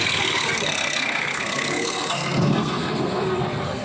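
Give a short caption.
Massey Ferguson tractor's diesel engine running steadily while its tipping trolley unloads soil and rubble.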